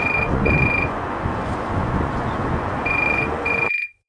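Phone ringing in a double-ring pattern: two short high beeps, a pause of about two seconds, then two more, over steady outdoor background noise. It cuts off abruptly just before the end.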